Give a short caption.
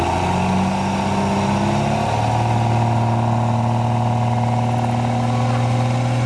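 Dodge pickup's Cummins turbodiesel under full load, pulling a weight sled.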